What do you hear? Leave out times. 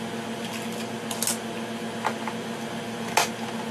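Hard plastic toy parts clicking and knocking as they are fitted onto a baby activity chair's plastic tray: scattered sharp clicks.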